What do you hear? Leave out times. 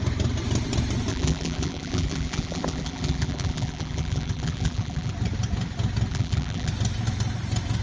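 The Westcoaster truck's small Onan commercial engine running steadily at idle, a fast, even putter.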